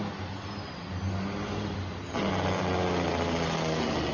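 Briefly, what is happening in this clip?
Diesel semi-truck engines rumbling and revving up and down as tractor-trailers drive past at low speed.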